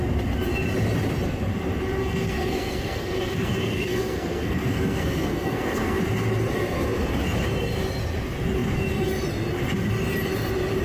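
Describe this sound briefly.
Double-stack intermodal freight train's well cars rolling past at close range: a steady rumble of steel wheels on rail, with a thin ringing whine of the wheels over it.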